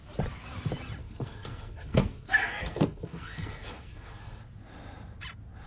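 Knocks and bumps on the deck of a small fiberglass boat during the fight with a hooked jack crevalle, with a short rush of splashing about two seconds in as the fish thrashes at the surface by the outboard. Wind rumbles steadily on the microphone.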